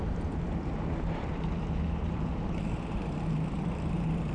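Steady low rumble of mountain bike tyres rolling over wet paving, with wind on the action camera and a faint steady low hum underneath.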